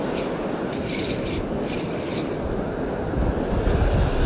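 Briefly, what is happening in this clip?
Wind buffeting the microphone over the sound of surf, with a few short spells of a spinning reel being wound in against a hooked salmon.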